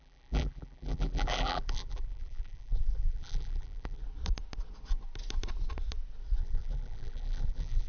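Scratching and rubbing close to the microphone, with scattered sharp clicks and low thumps, starting about half a second in.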